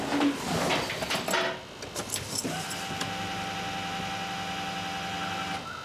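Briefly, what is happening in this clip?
Ferrari engine in an Alfa Romeo 105.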